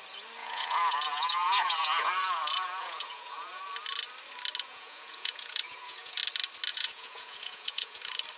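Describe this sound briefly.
Large knife shaving a bamboo stick in quick, irregular scraping strokes.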